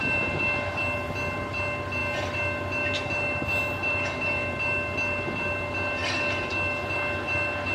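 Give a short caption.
Railway work train with an electromagnet crane, reclaiming scrap iron along the track: a steady high-pitched whine made of several tones runs throughout, over a low rumble and faint regular ticking.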